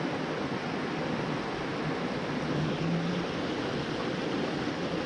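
Steady rush of running water from a small trout stream.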